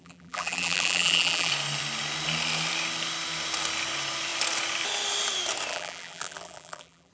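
Electric hand mixer whipping cream with sugar in a glass bowl. It hums quietly at first, then runs loud from about half a second in as the beaters churn the cream, its pitch shifting slightly partway through, and it stops about seven seconds in.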